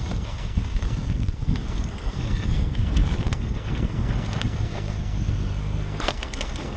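Wind buffeting the microphone of a camera mounted on a mountain bike rider riding down a dirt trail, mixed with the rumble of knobby tyres on dirt and bike rattle, with a few sharp knocks over bumps near the end.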